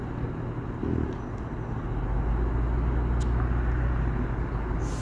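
A motor vehicle's engine running close by as a low, steady rumble that grows louder about halfway through.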